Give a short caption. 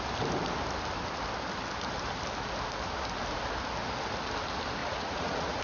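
Steady rain falling on the river's surface: an even hiss, with a few brief louder drops or splashes now and then.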